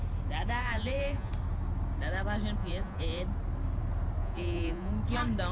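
A woman talking in short phrases over a loud, steady low hum.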